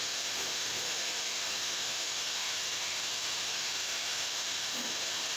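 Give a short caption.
Corded electric drill boring a hole into a wall.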